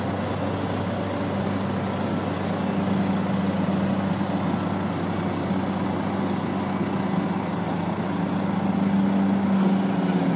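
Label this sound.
material handler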